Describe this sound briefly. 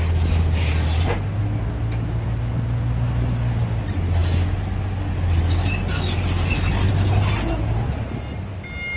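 D60 crawler bulldozer's diesel engine working under load as it pushes stone, with clanks and scrapes from the tracks and blade.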